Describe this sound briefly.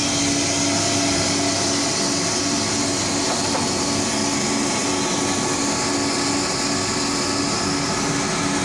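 Small drum coffee roaster running: a steady motor and fan hum with a hiss, while freshly roasted coffee beans are stirred and churned by the agitator arms in the cooling tray.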